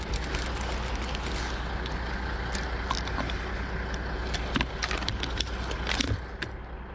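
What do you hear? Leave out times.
Crane truck's engine running steadily, with scattered sharp clicks and knocks close by.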